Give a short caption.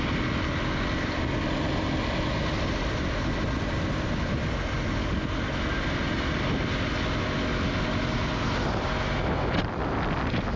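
Heavy wind rush on the microphone over a Bajaj Pulsar 200NS's single-cylinder engine running at a steady cruise. A few brief whooshes come from oncoming cars passing.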